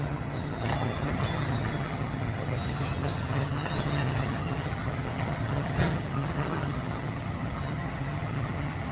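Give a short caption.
JCB tracked excavator's diesel engine running steadily under load, with occasional sharp clanks and knocks from the bucket working rock.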